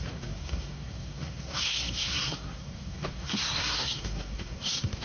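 Craft knife blade cutting through drawing paper in a few faint, short scratchy strokes.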